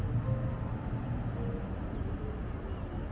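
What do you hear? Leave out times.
A steady low mechanical hum over a broad, even rushing noise.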